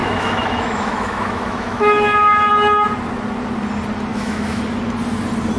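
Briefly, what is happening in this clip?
Busy city road traffic.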